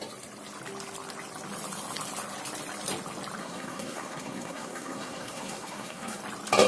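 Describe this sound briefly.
Chicken curry gravy simmering in a pan: a steady wet bubbling with small pops.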